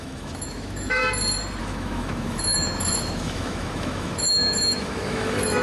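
Busy street noise of bicycles and traffic with a steady low rumble. A horn toots briefly about a second in, and bicycle bells give several short, high rings between about three and five seconds in.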